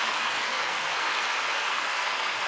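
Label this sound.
wooden sword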